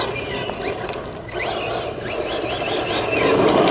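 Losi Lasernut RC rock racer sliding on a loose dirt track: the electric drivetrain whines over the hiss of the tyres scrabbling through dirt. The sound eases about a second in and builds again near the end.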